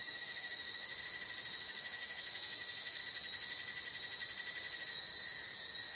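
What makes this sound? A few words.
cicadas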